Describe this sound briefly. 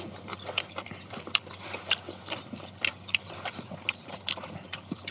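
Close-miked eating sounds: chewing and crunching of lettuce-wrapped stir-fried pork, with chopsticks clicking against stainless steel bowls in many short, sharp clicks.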